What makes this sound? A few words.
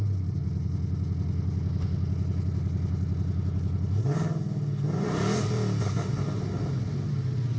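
car engine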